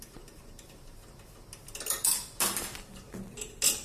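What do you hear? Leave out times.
Small metal and plastic parts of a Dhona single-pan balance clicking and clinking as its transport locks and supports are taken off by hand.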